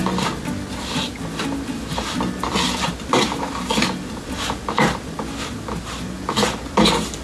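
A metal spoon scraping and knocking against a metal mixing bowl while stirring a thick bread dough of corn flour, wheat flour and mashed yam as milk is worked in. The strokes come at an irregular pace, and the sharpest clink is about four and a half seconds in.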